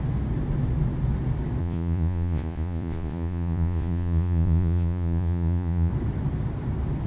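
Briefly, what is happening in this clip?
Steady in-cabin road and engine noise of a Suzuki car driving through a road tunnel, a low rumble.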